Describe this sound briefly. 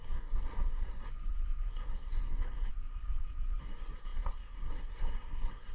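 Riding noise from a bicycle-mounted camera: wind rumbling on the microphone with tyre and road noise, a steady high whine underneath, and scattered sharp clicks and knocks from bumps and the bike's parts.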